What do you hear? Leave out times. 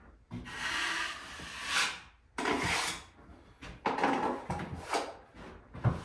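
Wide drywall knife scraping joint compound on and off a mud pan and spreading it across drywall.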